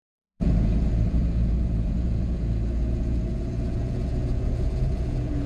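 A road vehicle's engine running at a steady cruise, with road noise, heard from inside the cabin as a steady low drone. It begins about half a second in.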